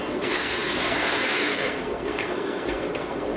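Cooking spray hissing from an aerosol can, a single steady spray lasting about a second and a half.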